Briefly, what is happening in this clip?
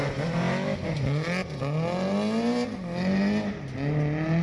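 Rally cars at full throttle on a gravel special stage, the engine note climbing and dropping again and again with gear changes and lifts as each car passes.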